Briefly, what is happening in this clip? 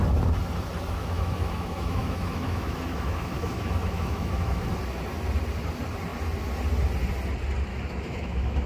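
Diesel engines of heavy earthmoving machinery running under load, with swells in power.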